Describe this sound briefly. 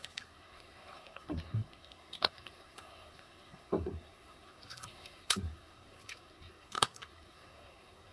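Scattered small clicks and crackles with a few soft low thumps over a faint steady hum: hands handling a plastic eye-drop bottle and holding a kitten in a fabric cat bed while drops are put in its eye.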